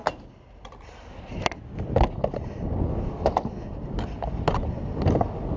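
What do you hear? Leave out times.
Trick scooter wheels rolling fast over concrete and ramp surfaces, with a string of sharp clacks and knocks as the scooter lands, spins its bars and hits ramp edges and a rail.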